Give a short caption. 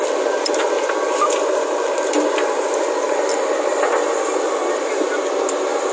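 Diesel engines of a JCB 3DX backhoe loader and a Massey Ferguson tractor running steadily.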